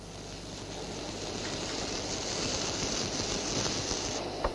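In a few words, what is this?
hammer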